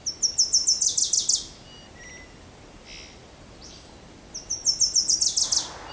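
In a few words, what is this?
bird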